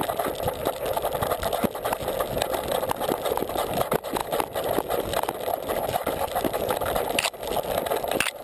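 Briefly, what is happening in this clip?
Mountain bike riding down a rough, rocky dirt trail, heard from a camera mounted on the bike: a continuous rumble and rattle of tyres and frame over the ground, dotted with many small knocks.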